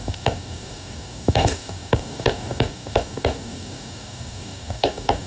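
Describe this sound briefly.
Stylus clicking and tapping on a tablet during handwriting: a scatter of light, separate clicks.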